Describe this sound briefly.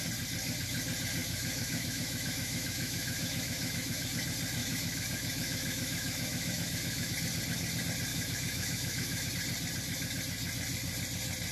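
1969 Pontiac GTO's 428 big-block V8 with headers and Flowmaster mufflers, cold-started after sitting five days.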